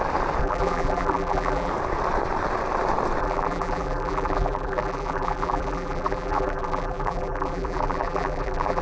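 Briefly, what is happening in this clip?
Steady riding noise from an e-bike: the tyres running over the road surface, with wind buffeting the microphone.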